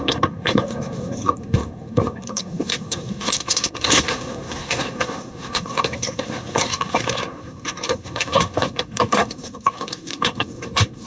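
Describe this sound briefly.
Hardwood strips clacking together and metal bar clamps clinking and rattling while a cutting-board glue-up is clamped.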